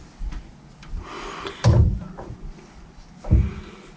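A few dull knocks and light handling noises at a milling machine while the crankshaft setup is adjusted, the clearest about two seconds and three and a half seconds in.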